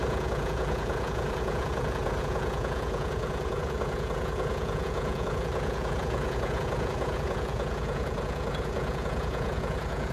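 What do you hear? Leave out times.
Mercedes-Benz 2628 K 6x6 truck's V8 diesel engine idling steadily.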